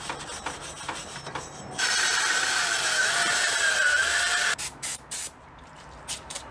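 Hand scraping on a rusty wheel-hub face for about two seconds, then a cordless drill with a wire wheel running on the hub for nearly three seconds, its motor tone wavering under load, before cutting off. Several short hisses of aerosol brake cleaner follow.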